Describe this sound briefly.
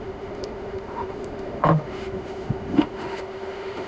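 A few sharp clicks and knocks of small tools being handled on a workbench.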